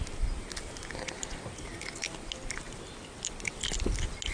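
Small irregular clicks and crunches as a hook is worked out of a perch's bony mouth by hand, more of them in the second half.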